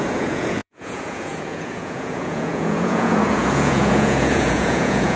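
Outdoor traffic noise, cut off abruptly about half a second in. Then a tour coach's diesel engine running close by: a low, steady hum that grows louder through the rest of the clip.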